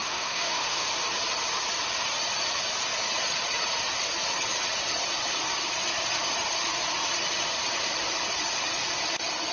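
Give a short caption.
Horizontal band sawmill cutting lengthwise through a large log: a steady hiss of the band blade in the wood over the machine's running hum.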